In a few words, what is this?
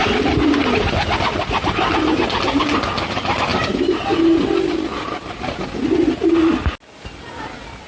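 pigeon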